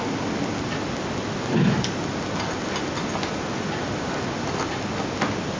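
Scattered light clicks and ticks of lock picking tools working the pins of a 75 mm solid-brass bayonet padlock. Two sharper clicks come near the start and about two seconds in, with fainter ticks between.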